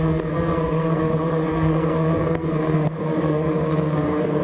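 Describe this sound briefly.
Small remote-controlled aircraft's motor and propeller running at a steady pitch.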